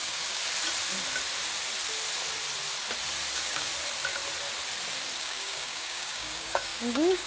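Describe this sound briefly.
Boiled penne, still wet from its cooking water, tipped into a hot frying pan of mushrooms and sizzling with a steady hiss.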